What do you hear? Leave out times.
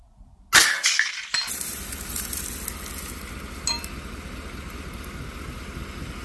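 A single rifle shot from a suppressed rifle.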